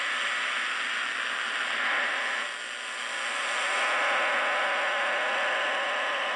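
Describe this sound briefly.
Hallicrafters S-38D tube shortwave receiver being tuned across a shortwave band: a steady hiss of static with short whistling tones that come and go as the dial moves.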